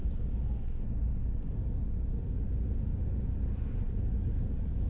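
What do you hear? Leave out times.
Steady low rumble of a vehicle driving at highway speed, tyre and engine noise heard from inside the cabin.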